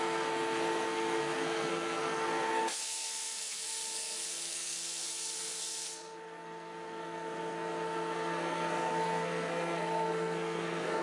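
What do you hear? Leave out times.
Sullair ST11 rotary screw air compressor starting from its control panel.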